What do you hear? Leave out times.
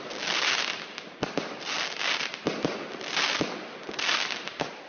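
Aerial fireworks going off in rapid succession.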